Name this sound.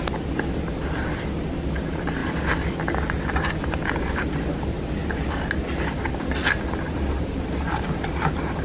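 plastic bag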